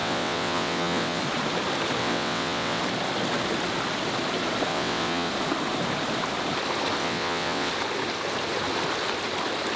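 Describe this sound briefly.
Mountain stream rushing steadily over rocks, with water splashing from a bamboo pipe.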